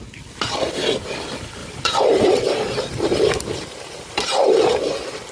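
A spatula stirring and scraping spiced onion masala frying in oil in a pan, in sweeps a second or two apart, with sharp taps of the spatula against the pan.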